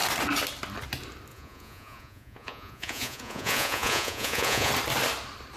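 Plastic mailing bag crinkling and rustling as it is handled and pushed aside. Two spells: a short one at the start and a longer one from about three seconds in, with a quiet gap between.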